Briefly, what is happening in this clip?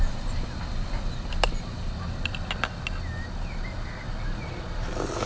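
A spoon clinking lightly against a china cup.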